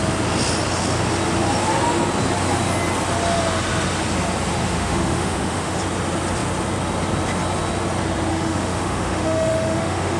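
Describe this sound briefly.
Diesel engines of tractors and earthmoving machines running together, a steady rumble with a held hum.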